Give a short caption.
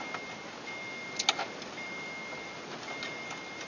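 Plastic clicks and knocks as the centre dashboard trim panel of a Chevrolet Agile is worked loose and its wiring connectors are unplugged.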